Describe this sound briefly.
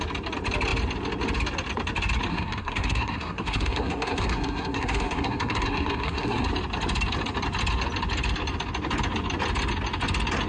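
Diesel engine of an ACE 12XW pick-and-carry crane running steadily with a regular low throb while the crane holds a piling tool on its hook.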